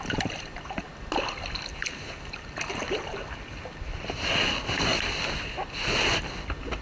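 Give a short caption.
Kayak paddle strokes.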